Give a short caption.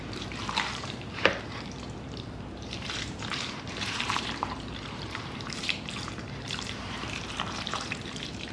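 Potato salad of boiled potatoes, mixed vegetables and mayonnaise being stirred together: irregular wet stirring sounds.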